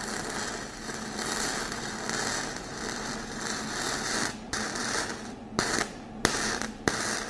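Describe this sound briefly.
Flux-core arc welding with a Millermatic 141 wire-feed welder set with the voltage too high and the wire feed speed too low: the arc runs as a loud, rough noise that keeps cutting out and restarting in many short gaps. It is burning hot, but the wire feed isn't sufficient and the wire just trickles out.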